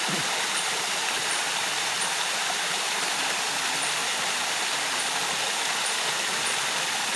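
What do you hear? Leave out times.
Steady rush of a waterfall pouring into a river pool.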